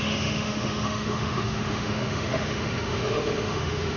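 Flatbed tow truck's engine idling steadily, a constant low hum.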